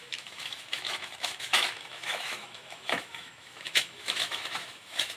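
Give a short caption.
A plastic bag crinkling and a trowel scraping and tapping in wet cement mortar in a plastic basin as the mortar is packed into the bag.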